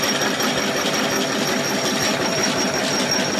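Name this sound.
wood lathe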